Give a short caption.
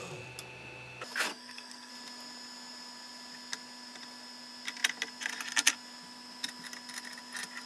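A 3018 CNC router's small spindle motor runs with a steady hum while the engraving bit cuts into a brass plate, with a high hiss from the cut that drops away and comes back.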